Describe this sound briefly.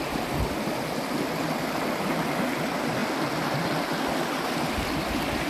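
Shallow rocky stream flowing over stones: a steady rushing hiss of water.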